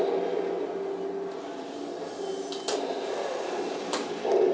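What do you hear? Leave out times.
Heng Long Tiger I RC tank's sound unit playing its simulated engine sound through the small onboard speaker while the tank drives over rocks, with a few sharp clicks.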